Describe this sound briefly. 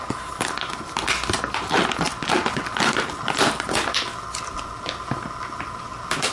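Crinkling of a metallized plastic cookie pouch being handled and torn open across the top, in repeated bursts with short pauses.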